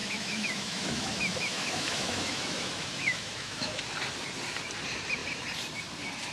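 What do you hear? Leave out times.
Steady outdoor background hiss with faint, short bird chirps repeating throughout.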